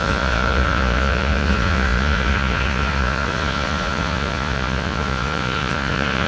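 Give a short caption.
Diesel engines of a tracked bulldozer and a wheel loader working on sand: a steady low drone whose pitch shifts a few times as the engines rev up and settle.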